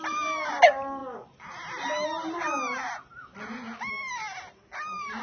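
Alexandrine parakeet chicks begging while being fed: a run of short, repeated cries, each rising then falling in pitch, with brief gaps between them.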